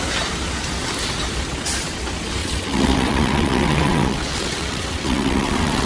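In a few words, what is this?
diesel engine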